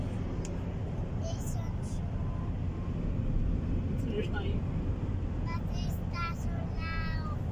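Steady road and engine rumble inside a moving car's cabin, with a few short high-pitched voice sounds in the second half.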